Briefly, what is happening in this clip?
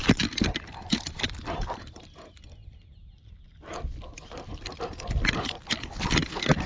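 Dry grass rustling and scraping against a dog's collar-mounted camera as the dog pushes and noses through it, in three long stretches of dense crackling broken by brief pauses.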